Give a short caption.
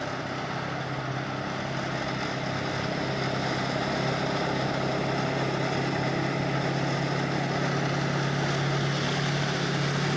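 British Army Warrior tracked infantry fighting vehicle on the move, its V8 diesel engine running steadily under a dense rattle from the tracks on tarmac.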